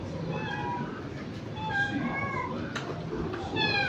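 A few faint, high-pitched, wavering cries from a small animal, each under a second long, the last one sliding down in pitch near the end.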